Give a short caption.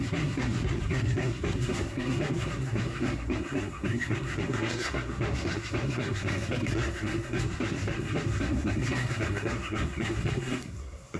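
Hand roller tool pressed and run along the groove of an aluminum frame, a steady rasping, scraping rumble with quick ticks.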